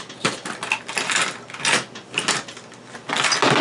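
Irregular clicks and rattles of a small drone frame and its parts being handled and fitted together, with a cluster of louder clatter near the end.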